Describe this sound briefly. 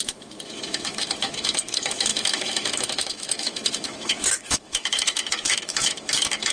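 Hand ratchet clicking in quick runs, with light metal clinks, as bolts are tightened into a log turner bracket on a steel sawmill bed frame.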